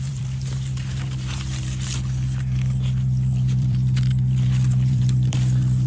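A steady low hum runs throughout. Over it come a few sharp snaps and soft leaf rustling as okra pods are snapped off the plants by hand.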